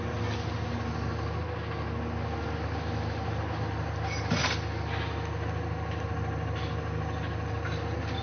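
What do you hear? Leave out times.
Caterpillar M322 wheeled material handler's diesel engine running steadily while its grapple loads scrap metal into a rail gondola car, with about five sudden loud crashes of scrap landing.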